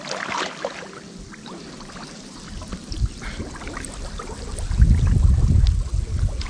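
River water splashing and trickling, with a brief louder splash near the start. From about four and a half seconds in, a loud deep rumble on the microphone takes over.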